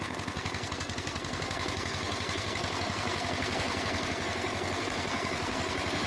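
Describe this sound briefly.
Small locally built diesel engine running steadily at idle, with a fast, even beat.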